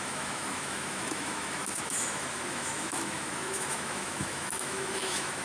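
A handful of sharp, separate clicks from a computer keyboard and mouse, a few keystrokes and then mouse clicks, over a steady background hiss.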